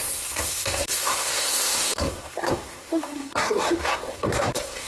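A metal spoon stirs and scrapes inside a pressure cooker, with repeated scraping knocks against the pot. Tomatoes and spices sizzle in hot oil underneath, the sizzle strongest in the first half.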